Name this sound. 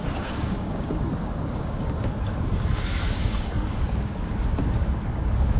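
wind and water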